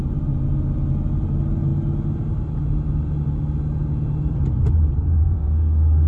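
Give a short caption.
Car on the move: a steady, low engine drone with road rumble.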